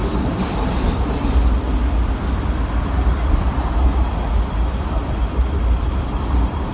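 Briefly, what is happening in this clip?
Hong Kong double-decker tram running along its rails, heard from on board: a steady low rumble of wheels on track and running gear.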